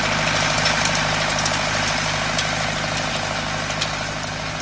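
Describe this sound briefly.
Fendt tractor's diesel engine running steadily as it pulls a rotary hay rake through the swath, the rake working alongside.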